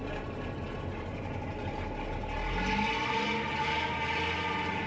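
MAN 22.190 truck's diesel engine running; about three seconds in its pitch rises and holds at a higher, steady tone.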